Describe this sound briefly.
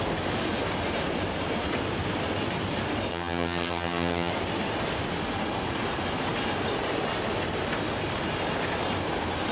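Lineas freight train of enclosed double-deck car-carrier wagons rolling past close by: a loud, steady rush of wheels and wagons on the rails, swelling up just as the train arrives.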